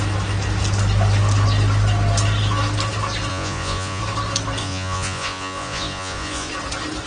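Steady rain falling on a paved yard and nearby roofing, with sharp close drips tapping through it. A low steady hum underneath stops about four and a half seconds in.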